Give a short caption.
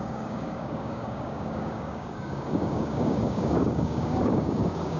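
City street traffic.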